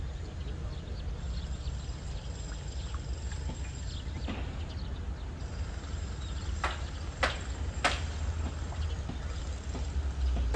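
Wind buffeting the microphone beside open water, a steady low noise, with a few sharp clicks about six and a half and seven and a half seconds in and again near the end.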